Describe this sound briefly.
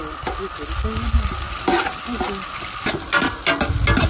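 A flat metal spatula stirring sliced onions frying in oil in a large aluminium pot: repeated squeaky scrapes across the pot's bottom over a sizzle.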